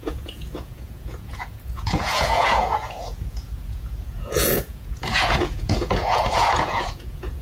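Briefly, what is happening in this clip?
Eating the last noodles and broth of a bowl of tonkotsu ramen.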